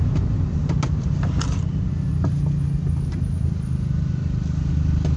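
Daihatsu Terios campervan driving, heard from inside the cabin: a steady low engine and road drone, with a few sharp clicks and rattles, one about a second in and the loudest near the end.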